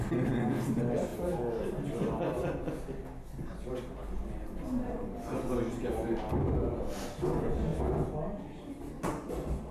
Court-St.-Étienne, Belgique - Filmmaking
Film production, in an old school transformed in a police station. The film is called "La Forêt" and it's a 6 times 52 mn (Nexus Production). The recording contains timeouts, and three shootings (3:12 mn, 10:49 mn, 14:37). It's a dumb sequence when a murderer is waiting to be interrogated. Thanks to the prod welcoming me on the filmmaking.